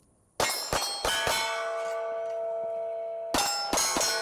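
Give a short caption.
Pistol shots striking steel targets, each hit ringing out as a clang.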